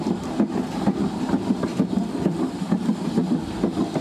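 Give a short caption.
Narrow-gauge passenger carriage running along the track: a steady rumble with a constant rapid rattle and clatter of wheels on rails.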